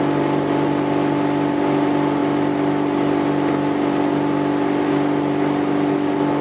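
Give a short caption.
Ski boat engine running steadily at towing speed, a constant drone with a steady rush of water over it.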